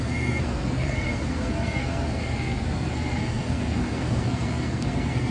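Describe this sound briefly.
Diesel engine of a coach bus running at low speed while it manoeuvres into its bay.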